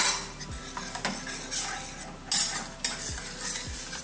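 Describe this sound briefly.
Metal spatula stirring and scraping creamy mushroom sauce in a stainless steel pan, in a few quick strokes.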